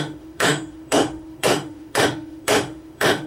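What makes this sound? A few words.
hammer on anvil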